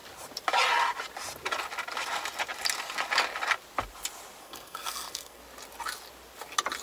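Close-up chewing of french fries: crackly crunching and wet mouth noises, densest for the first few seconds, then thinning to occasional clicks.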